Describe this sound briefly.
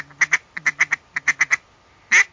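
Mouth-blown duck call sounding a quacking sequence. It starts with a few short quacks and three longer drawn quacks.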